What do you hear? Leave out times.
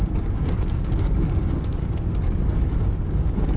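Car rolling slowly down a gravel road, heard from inside the cabin: a steady rumble of tyres on loose gravel, dotted all through with small crackles and pops of stones, over the Toyota 7A-FE four-cylinder engine running at about 2,000 rpm.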